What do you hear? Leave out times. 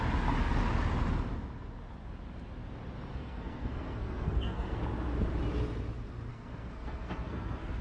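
Road traffic: motor vehicles passing on a city street.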